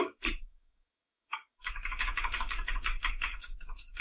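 Computer keyboard keys clicking: a few separate key presses, then from about two seconds in a quick, even run of taps, roughly eight a second, as the cursor is stepped down line by line in a text editor.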